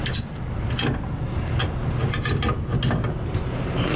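Tow truck's engine idling steadily, with a scatter of short sharp metallic clinks and knocks throughout and a brief hiss near the end.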